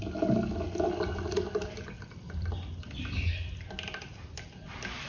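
A thick blended rice-and-milk mixture pouring in a stream into milk in a clay pot.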